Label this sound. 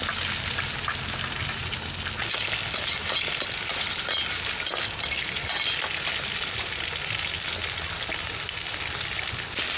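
frying food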